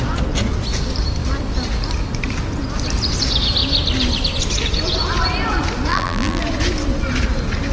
ratingen west, spielplatz in siedlung
spielplatz zwischen wohnhauskästen
morgens - das überfliegen des stetem flugverkehrs
project: :resonanzen - neanderland soundmap nrw: social ambiences/ listen to the people - in & outdoor nearfield recordings